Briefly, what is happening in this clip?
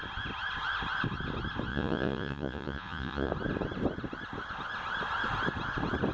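Fire truck siren in a fast warble, growing louder as the aerial ladder truck approaches.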